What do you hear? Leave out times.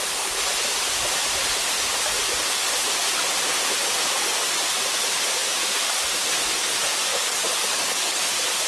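Partly frozen waterfall: thin streams of water falling down an ice-hung cliff make a steady rushing hiss with little low rumble.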